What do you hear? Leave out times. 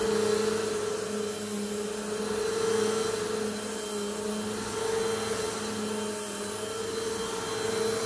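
Upright vacuum cleaner running steadily on carpet, its motor a constant hum under a rushing hiss.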